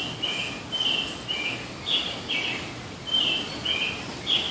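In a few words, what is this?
bird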